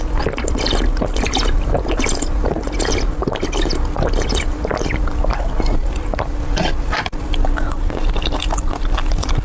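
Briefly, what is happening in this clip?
Close-miked eating sounds.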